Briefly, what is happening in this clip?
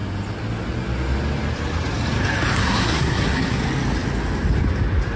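Road traffic noise.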